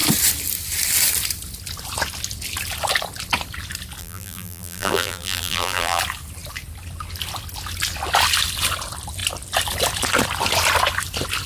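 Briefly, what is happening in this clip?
Wet mud squelching and shallow muddy water sloshing and trickling as hands and feet work through a paddy puddle, in irregular bursts.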